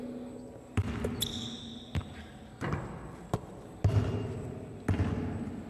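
Basketball bouncing on a hardwood gym floor: about six sharp thuds at uneven intervals, the loudest about four seconds in, with a brief high squeak about one and a half seconds in.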